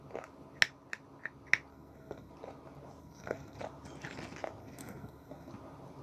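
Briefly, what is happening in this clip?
Sticks of white chalk being bitten and crunched: scattered sharp snaps.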